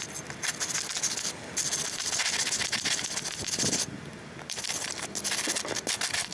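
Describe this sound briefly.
Wire brush scrubbing a freshly cast aluminum bar, cleaning sand residue off the casting. Rapid scratchy strokes in several bursts.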